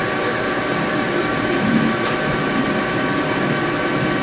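Metal lathe running under power feed while turning a steel bar with the cross slide locked: a steady machine hum with the rumble of the cut. One brief high tick about two seconds in.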